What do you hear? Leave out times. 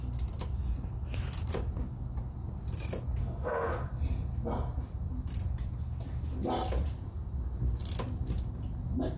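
Irregular metallic clicks and clinks of hand tools and parts being worked under a side-by-side, over a steady low hum.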